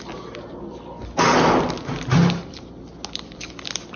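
Someone chewing a bite of a chocolate-covered snack cake, with two short breathy "mm" sounds about a second and a half and two and a half seconds in, and faint crinkling clicks from its plastic wrapper.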